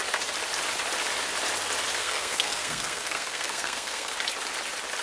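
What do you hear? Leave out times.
Steady rain falling: an even hiss with single drops ticking here and there.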